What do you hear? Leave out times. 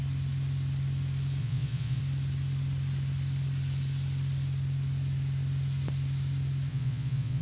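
Ultra-high-pressure water-blasting equipment running: a steady low drone with a faint high hiss that swells now and then.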